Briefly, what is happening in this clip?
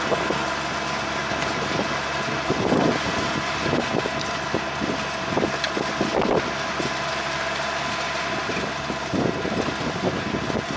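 Tractor diesel engine running steadily under load as it pulls a ridging and mulch-laying rig away, slowly fading.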